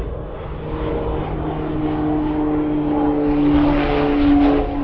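Twin-turboprop aircraft landing: a steady propeller and engine hum with a few held tones over a rumble. It grows louder as the plane comes closer, and the tones sink slightly in pitch near the end.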